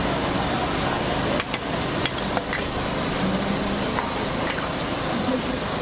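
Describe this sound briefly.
Spicy red sauce and vegetables sizzling in a large wok as a metal ladle and spatula stir through them, a steady hiss broken by the occasional clink of metal on the pan.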